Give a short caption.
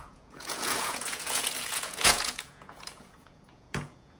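Objects being handled by hand.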